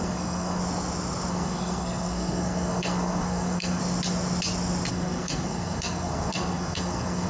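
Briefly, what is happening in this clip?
Flint struck with a steel striker to throw sparks onto char cloth.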